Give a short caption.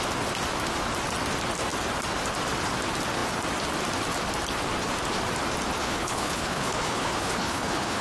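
Rain falling steadily: a dense, even hiss of drops with scattered sharper drop ticks.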